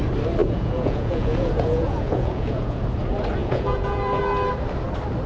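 City street traffic rumbling, with a vehicle horn sounding once for about a second, about three and a half seconds in. Voices of passers-by are mixed in.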